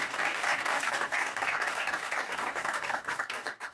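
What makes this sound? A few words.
applause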